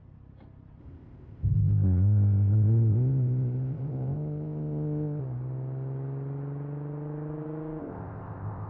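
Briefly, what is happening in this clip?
Ford Mustang 4.0 V6 running through a homemade glass-pack muffler.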